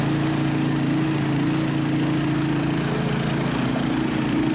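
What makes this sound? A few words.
snowblower engine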